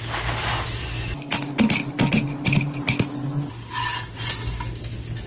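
Crisp cracks and crackles from a fried bun parota being crushed between the hands to break open its flaky layers, a quick irregular run of about eight sharp clicks lasting a couple of seconds.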